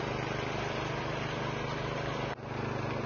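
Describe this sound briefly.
Small stationary engine running steadily, driving a belt-driven chicken meat-and-bone grinder while meat is fed through.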